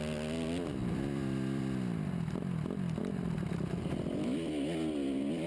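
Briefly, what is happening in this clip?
2008 Honda CRF250R's single-cylinder four-stroke engine under hard riding, its pitch repeatedly climbing as the throttle is opened and dropping away as it shuts or shifts, cycle after cycle.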